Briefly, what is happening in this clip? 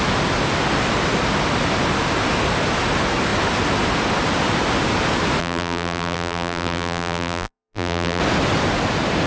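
Whitewater rapids of a fast mountain river rushing over boulders.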